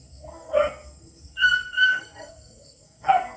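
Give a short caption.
A dog barks a few times over a steady, high-pitched insect chirring.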